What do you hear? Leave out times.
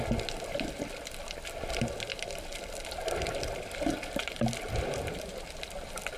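Water sloshing and gurgling around a snorkeler.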